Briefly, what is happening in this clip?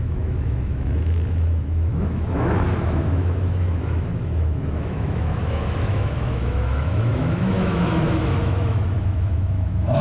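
Ford Mustangs driving in a convoy: a steady low engine rumble.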